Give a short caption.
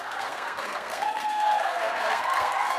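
Audience laughing and applauding, with voices laughing over the clapping. It starts suddenly and slowly dies down.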